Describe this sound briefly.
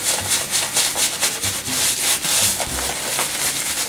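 Omega 10098 boar-bristle shaving brush working lather over the face.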